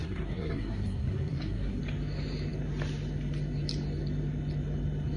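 Soft chewing and small mouth clicks of someone eating rice and fish by hand, over a steady low hum.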